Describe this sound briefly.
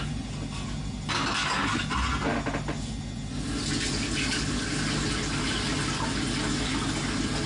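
Dishes and cutlery clattering as they are handled and set down.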